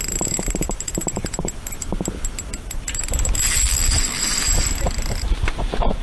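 Scattered light clicks and knocks from handling a fishing rod and line, with one louder thump near the end.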